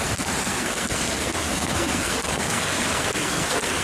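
Steady hiss of water pattering on wet foliage, with scattered sharp ticks of single drops.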